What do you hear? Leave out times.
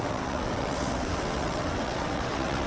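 Scania articulated lorry's diesel engine running at low revs as the truck manoeuvres slowly past, loud and steady.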